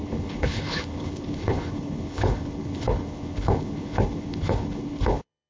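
Kitchen knife chopping a sheet of deep-fried tofu (aburaage) on a wooden cutting board. After a brief rustle of handling, about seven sharp strikes come roughly every half second, growing a little quicker, then the sound cuts off suddenly.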